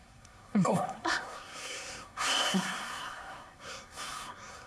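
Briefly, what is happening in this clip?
A man tasting food off his fingers.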